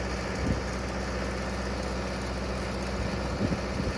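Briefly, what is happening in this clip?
Kubota M9000 tractor's diesel engine running steadily.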